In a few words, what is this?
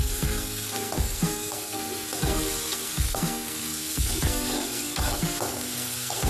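frying food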